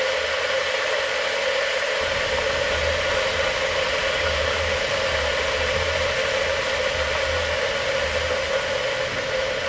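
Steady hiss with a constant hum, and a deep pulsing rumble that comes in about one and a half seconds in.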